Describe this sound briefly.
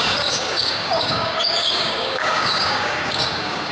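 Basketball bouncing on a hardwood gym court during a game, with sharp knocks scattered through and indistinct voices of players in a large hall.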